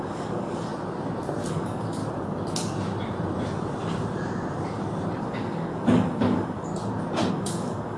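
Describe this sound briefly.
Vinegar pouring in a thin stream from a plastic bottle into a glass bottle, a faint, steady trickle.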